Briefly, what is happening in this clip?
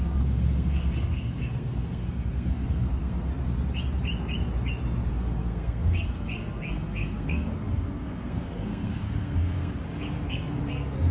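Small birds chirping in quick runs of four or five notes, repeated several times, with an occasional thin high downward note, over a steady low rumble.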